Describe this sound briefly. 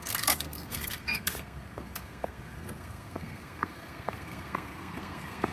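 Drink vending machine in use.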